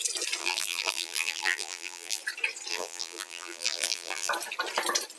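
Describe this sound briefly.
Eggs poured into hot oil in a kadai and frying: a sudden sizzle as they hit the oil.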